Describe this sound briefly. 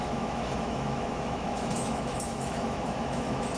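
Steady room hum with scattered light clicks and clinks of a fork against a plate as someone eats.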